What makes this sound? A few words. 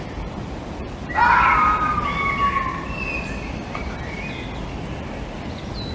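fox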